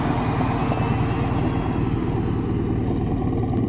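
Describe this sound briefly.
Motorcycle engine running, with wind and road noise over a steady low rumble.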